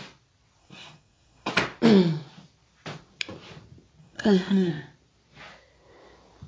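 A woman's voice making two short vocal sounds that fall in pitch, among clicks and light knocks from a phone being handled.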